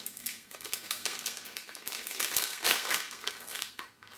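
Crinkly candy wrapper being pulled open and unwrapped from a chocolate bar by hand: a dense run of crackling rustles, with a brief lull a little after three and a half seconds in.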